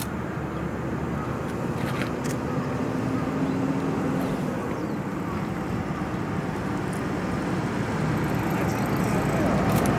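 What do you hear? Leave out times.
A train approaching along the line: a steady rumble that grows steadily louder, with a few faint clicks.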